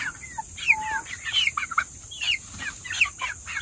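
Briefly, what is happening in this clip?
A flock of young chickens chirping and clucking: many short, high, falling chirps overlap throughout, with a few held, lower notes between them.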